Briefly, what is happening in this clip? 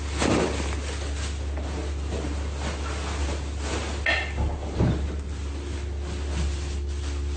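Steady low hum with a few short knocks and clatters of a dish on a hard counter.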